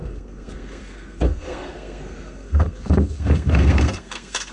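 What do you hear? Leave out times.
Handling noise from work at a kitchen sink and the cabinet beneath it: a string of knocks, clatters and scrapes.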